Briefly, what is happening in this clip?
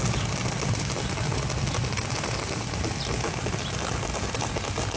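Fine, dense crackling and patter from clay pots sealed with dough sitting in hot charcoal embers, over a steady low rumble.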